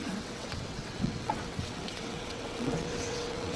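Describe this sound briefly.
GWR 4575 class 2-6-2 tank steam locomotive 5542 moving slowly at low speed.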